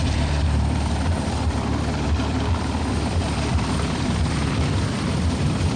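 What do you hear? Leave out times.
Light helicopter hovering low while setting down a sling load, its rotor and engine running steadily.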